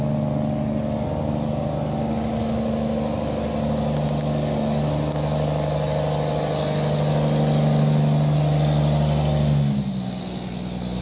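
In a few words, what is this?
boat engine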